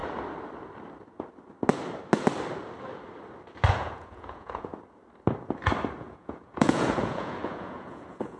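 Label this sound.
fireworks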